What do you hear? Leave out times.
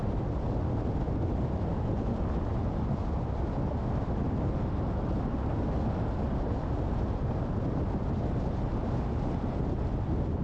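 Steady low rumble of road and wind noise from a car driving at city speed.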